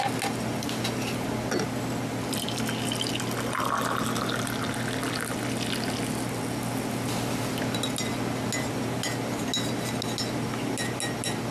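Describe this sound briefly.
Water poured from a spout into a ceramic mug, filling it with coffee; faint, with scattered light clinks and drips.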